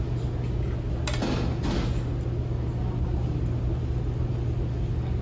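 Steady low hum of the dining room, with two sharp clinks of tableware close together about one and a half seconds in and another short sharp sound near the end.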